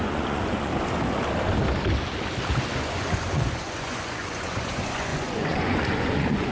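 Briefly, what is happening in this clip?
Shallow river water rushing steadily over a rock ledge close to a water-level microphone.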